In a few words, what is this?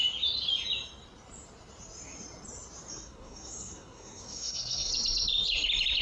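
bird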